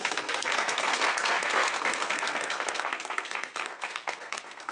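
Audience applauding, the clapping loudest about one to two seconds in and thinning out to scattered claps near the end.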